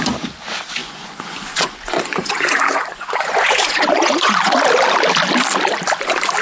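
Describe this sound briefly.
Kayak paddle working the water: the blade dipping, water splashing and trickling off it.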